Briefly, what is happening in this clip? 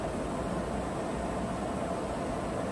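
Steady in-flight cabin noise of a KC-135R tanker heard at the boom operator's station: an even wash of airflow and engine noise with a steady hum, unchanging in level.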